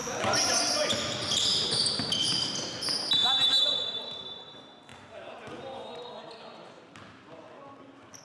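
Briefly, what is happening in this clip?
Basketball game sounds in a large gym hall: a ball bouncing on the hardwood floor, short high squeaks of sneakers, and players' voices calling out.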